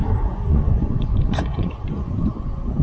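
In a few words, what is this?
wind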